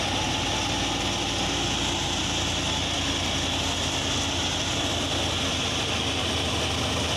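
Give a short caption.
Tractor-driven wheat thresher running steadily under load.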